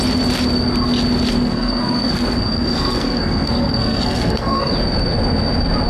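Taro stems rustling and knocking as they are handled and packed into a woven basket, with scattered sharp clicks, over a steady high-pitched whine.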